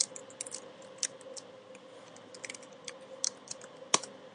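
Keystrokes on a computer keyboard: a line typed as a string of short, irregular clicks, with one louder click near the end.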